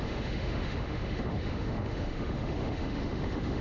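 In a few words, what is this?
motorcycle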